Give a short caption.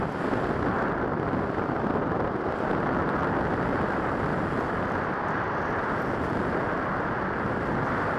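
RC model plane's electric motor and propeller whining at a steady pitch.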